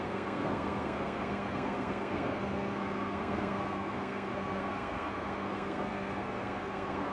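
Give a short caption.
JR 205-series electric commuter train running at speed, heard from inside a motor car fitted with MT61 externally fanned traction motors. Steady rail and wheel noise is joined by a steady whine from the motors and gears, whose pitch sinks slightly.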